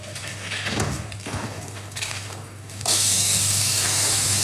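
Sliced onions dropped into hot butter in a stainless steel frying pan, breaking into a steady sizzle about three seconds in, as the onions start to sweat. Before that, a few light knocks and handling noises in the pan.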